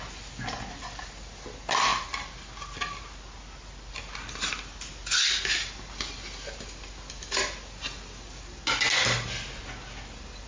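Hard plastic parts of a clear 2.5-inch drive enclosure being handled and opened: scattered clicks and knocks, the loudest about one and a half seconds in, midway and a cluster near the end.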